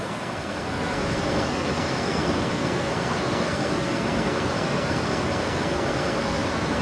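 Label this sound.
3D printer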